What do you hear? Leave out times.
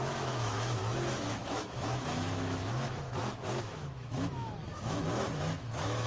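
Monster truck engine revving hard and dropping off over and over during a dirt-arena freestyle run, with repeated sudden throttle lifts.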